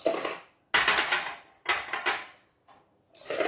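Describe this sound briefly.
Small glass jars clinking and knocking on a tabletop as they are handled and small pieces are moved between them: an irregular run of sharp clinks, some with a short glassy ring.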